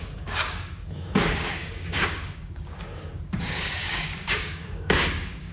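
Steel taping knife scraping thinned lightweight joint compound off a trowel and spreading it over a drywall patch: a run of short, faint scrapes and swipes, one a little longer past the middle.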